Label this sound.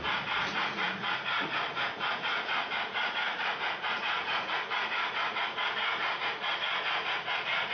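model locomotive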